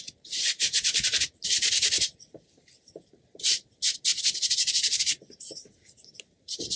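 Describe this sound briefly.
An ink brush scratching across paper in a series of separate strokes, each a short, scratchy swish with a fine crackle of bristles.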